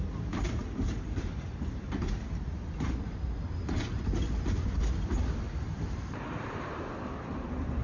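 A 71-623 tram passing: its wheels knock over rail joints in a quick, irregular series over a steady low rumble for about six seconds. Then the knocks stop and a steadier hiss is left.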